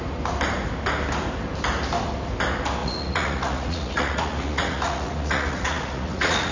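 Table tennis rally: the ball struck back and forth by the paddles and bouncing on the table, a quick, regular clicking about two to three times a second.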